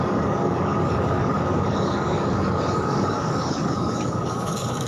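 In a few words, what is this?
ship engine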